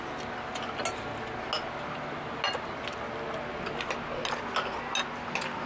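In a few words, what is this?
cutlery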